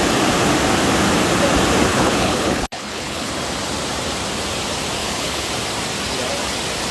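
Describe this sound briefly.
Steady rush of running spring water.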